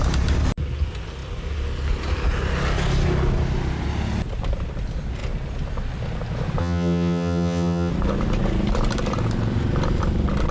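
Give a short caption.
Road traffic and wind rumbling on the microphone while riding.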